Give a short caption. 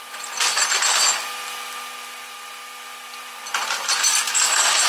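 Steel tow chain and hooks clinking and rattling in repeated short bursts as they are handled and hooked to the front of a car, over a faint steady hum.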